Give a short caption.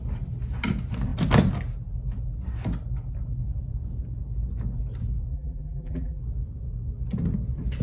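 A cat pouncing on and batting a toy mouse on a wood-laminate floor: scattered taps, scuffs and knocks against the floor and a wooden stand.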